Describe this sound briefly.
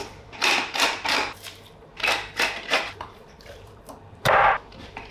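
A wooden salt mill being twisted over a raw whole chicken, giving groups of short grinding strokes. The chicken is handled on a plastic cutting board.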